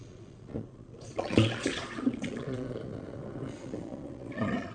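Water running from a kitchen tap into a sink, starting about a second in, with a few light knocks.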